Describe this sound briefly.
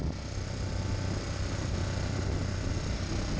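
Ducati Monster 1200's L-twin engine running at road speed under the rider, with wind rushing over the microphone.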